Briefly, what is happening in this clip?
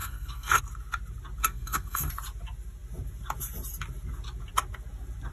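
Scattered light clicks, scrapes and a few sharper knocks as the housing of a clock's electric movement is worked down over the mechanism and its taped power cord in a tight fit.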